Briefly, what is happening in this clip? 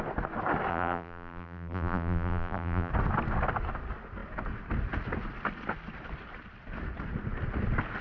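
Mountain bike riding fast down a dirt trail: tyres rumbling over the dirt and roots, with many quick clicks and rattles from the bike over the bumps.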